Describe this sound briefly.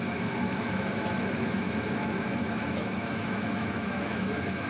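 Steady mechanical hum of commercial kitchen equipment with several steady tones.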